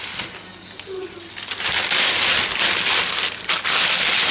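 Thin plastic carrier bag rustling and crinkling as a hand rummages through the potatoes inside it, much louder from about two seconds in.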